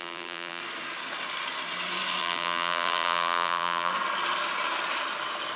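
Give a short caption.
Model railway trains running on the layout.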